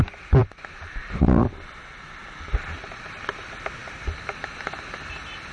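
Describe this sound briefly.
Heavy rain and traffic on a wet multi-lane road make a steady hiss, with frequent sharp clicks.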